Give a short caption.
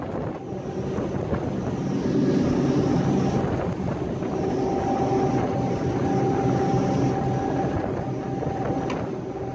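Three Mercury FourStroke outboard engines running steadily at cruising speed, mixed with the rush of wind and water as the boat moves.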